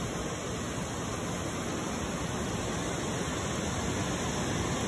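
Waterfall in heavy flow after recent rain: a steady, even rush of falling water.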